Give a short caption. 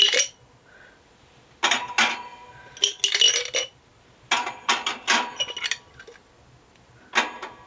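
Small metal radio parts, potentiometers and a push-button switch bank, set down one at a time on a toaster oven's wire rack, clinking and knocking in separate short groups, with the knock of the oven's glass door.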